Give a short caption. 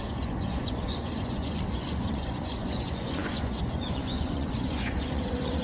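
Outdoor ambience: a steady low rumble with a few faint, scattered bird chirps.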